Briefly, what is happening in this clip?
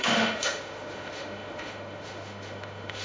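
Metal fork clinking against a small ceramic bowl while beating an egg yolk.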